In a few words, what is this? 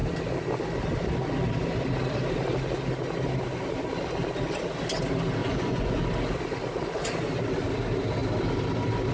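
tractor engine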